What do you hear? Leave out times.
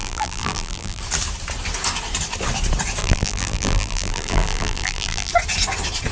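Chihuahua puppies panting and scuffling in rough play, with many short clicks and scrapes throughout.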